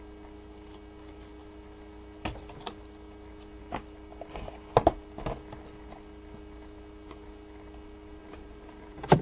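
Trading cards and a cardboard card box being handled: a few scattered light taps and clicks, the sharpest about four and a half seconds in and again near the end, over a steady low hum.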